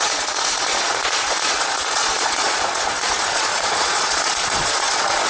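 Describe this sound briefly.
Manual metal arc (stick) welding arc crackling steadily as a coated electrode is run along a steel plate, a dense run of small snaps.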